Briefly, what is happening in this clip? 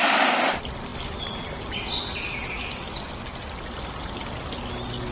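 Steady road and tyre noise of a Volkswagen ID.4 GTX electric SUV driving, with no engine sound, mixed with outdoor ambience and a few faint bird chirps.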